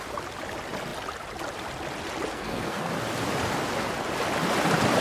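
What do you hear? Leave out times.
Ocean waves washing in.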